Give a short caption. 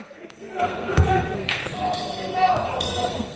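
Basketball game sounds in a large sports hall.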